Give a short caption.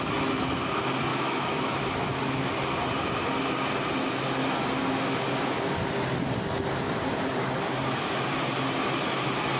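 WMATA Metrorail train pulling slowly out along the platform, its electric traction equipment giving a steady hum over wheel and rail noise.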